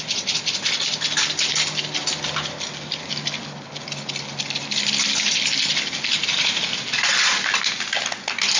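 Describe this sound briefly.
Dried seasoning being crushed by hand over a whole fish.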